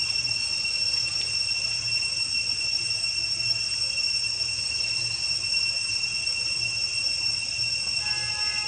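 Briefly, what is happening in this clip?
Cicadas droning: a steady, high-pitched buzzing tone that holds unchanged throughout.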